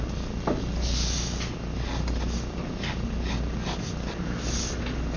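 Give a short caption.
Mechanical pencil lead scratching on paper in short, irregular sketching strokes, over a steady low hum.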